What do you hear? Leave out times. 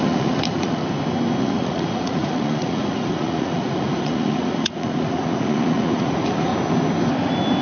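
PKP Intercity passenger train at a station platform.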